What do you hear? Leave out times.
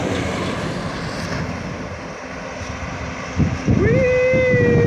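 Loaded trucks and other traffic passing close by, engines running and tyres on asphalt.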